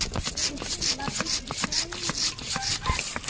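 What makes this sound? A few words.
scraping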